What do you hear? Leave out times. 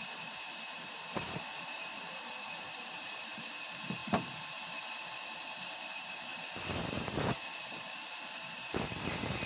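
Large vertical band saw running with a steady high-pitched hum.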